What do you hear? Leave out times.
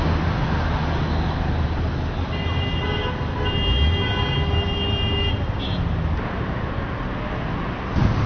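Road traffic on a town street heard from a moving bicycle: a steady rumble of vehicle engines and tyres.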